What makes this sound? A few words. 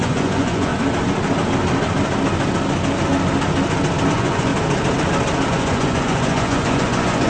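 steam engine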